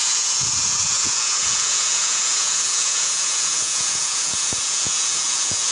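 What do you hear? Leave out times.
Angle grinder disc grinding a steel axe head: a steady, high-pitched grinding hiss that starts abruptly and holds level, with a couple of brief low thumps.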